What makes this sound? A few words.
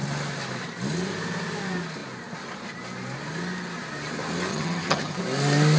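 jeep engine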